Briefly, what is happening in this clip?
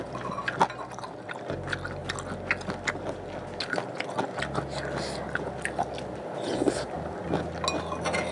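Eating noodle soup: a metal spoon clinking against a ceramic bowl many times, with slurps of broth and noodles and chewing.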